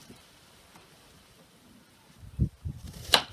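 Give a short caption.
Kitchen work at a counter.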